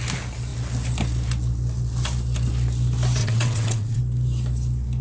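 Manual wheelchair being pushed forward by hand on its push rims over uneven ground: scattered small clicks and crackles over a steady low hum.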